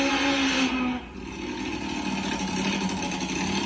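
Nitromethane-burning Top Fuel drag motorcycle engine running through a tyre burnout. The sound drops away about a second in, then settles to a steady lower tone.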